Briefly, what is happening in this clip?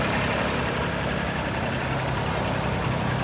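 Massey Ferguson 135 tractor's engine running steadily.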